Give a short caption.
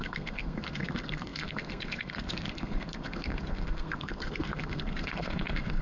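Maltese dog gnawing a dog chew stick.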